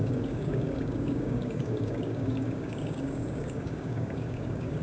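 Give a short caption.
Spring water trickling over mossy stone steps, a faint steady gurgle.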